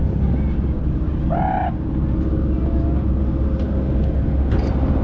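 Small passenger plane's engines running steadily: a continuous low rumble with a steady whine over it.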